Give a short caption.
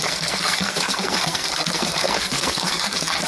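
Garden pond fountain pouring a steady stream of water into the pond, splashing continuously.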